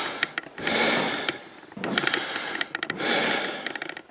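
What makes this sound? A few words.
breathing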